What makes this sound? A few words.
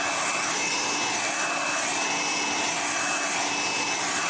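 hair dryer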